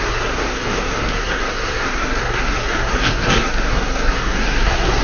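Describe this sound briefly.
Road traffic along a city street.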